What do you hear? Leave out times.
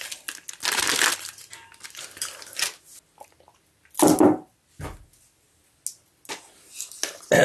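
MRE ration packaging being handled: plastic and foil pouches crinkling and tearing.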